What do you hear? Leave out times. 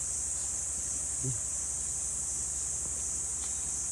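Steady high-pitched drone of insects.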